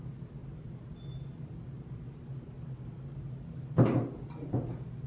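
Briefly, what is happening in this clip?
Two knocks of containers being set down on a table.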